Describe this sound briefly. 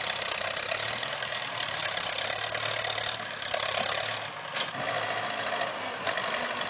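Diesel engine of a tractor-mounted log grapple loader running steadily with a knocking clatter while the machine drives and lifts rubberwood logs.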